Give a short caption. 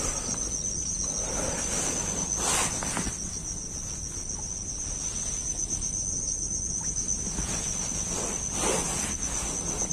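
Steady, high-pitched trilling of an insect chorus in the bankside grass, with scattered light knocks and rustles of fishing tackle being handled.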